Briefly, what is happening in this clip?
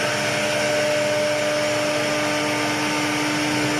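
CNC router spindle running steadily under load with a high, constant whine over a continuous hiss, routing a pattern into a wooden door panel.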